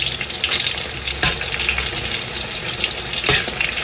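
Starch-coated eggplant strips deep-frying in a wok of hot oil during their second, hotter fry: a steady crackling sizzle. A metal spatula stirs them, with two sharp knocks against the wok, about one and three seconds in.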